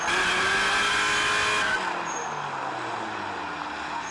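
Car doing a burnout, its engine held at high revs with the tyres spinning and squealing for about two seconds, then the revs falling away as it lets off.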